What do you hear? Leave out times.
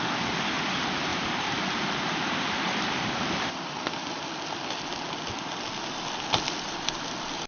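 Chicken sizzling over a charcoal grill fire: a steady hiss with scattered crackles.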